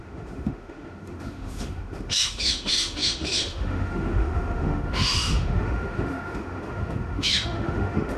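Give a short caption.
Caged green parrots giving short, harsh squawks.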